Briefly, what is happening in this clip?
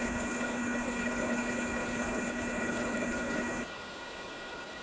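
A steady electrical hum made of several unchanging tones, one low and a few high, over a background hiss.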